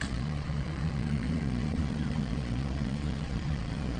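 Steady low engine hum, like a motor idling, with a sharp click just after the start and a soft knock about two seconds in.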